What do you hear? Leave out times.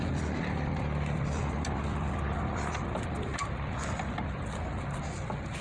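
Scissor jack being cranked by its hook-ended jack handle to lift a car: irregular metal clicks and scrapes as the handle's hook turns in the jack's screw eye.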